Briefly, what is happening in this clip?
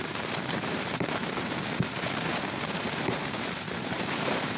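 A few sharp clicks of a computer mouse and keyboard over a steady hiss.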